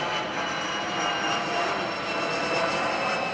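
Steady engine drone of a four-engine military transport aircraft flying high overhead.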